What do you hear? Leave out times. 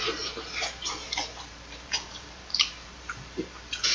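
Close-miked chewing and mouth sounds of a person eating smoked pork belly and rice.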